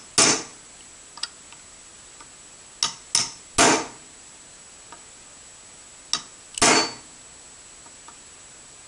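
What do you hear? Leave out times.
Pin punch being struck to drive a roll pin flush into an AR-15 lower receiver: sharp metallic taps in irregular groups.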